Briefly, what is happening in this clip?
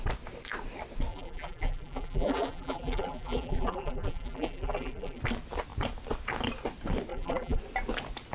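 Close-miked chewing of a lemon cake financier, with many small mouth clicks throughout and a few louder ones.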